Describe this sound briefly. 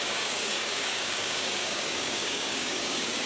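High-pressure water jetter spraying through its lance nozzle into a steel channel drain: a loud, steady hiss of spray blasting grime off the metal.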